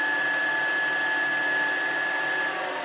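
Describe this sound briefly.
Wood lathe running steadily with a pen blank spinning on its mandrel.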